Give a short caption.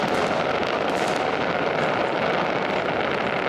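New Year's fireworks going off all around, many bangs and crackles running together into a steady rumble.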